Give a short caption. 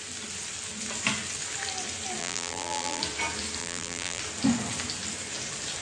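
Chopped aromatics sizzling in hot oil in a stainless steel wok while a metal spatula stirs them. The spatula knocks against the pan several times.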